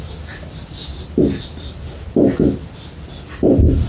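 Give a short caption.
Marker pen writing on a whiteboard: a handful of short, faint strokes spaced irregularly as a word is written out.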